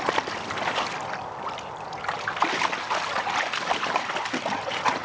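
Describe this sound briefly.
Black Labrador retriever panting steadily to cool off after retrieving exercise, with water sloshing in a plastic kiddie pool as it moves in it.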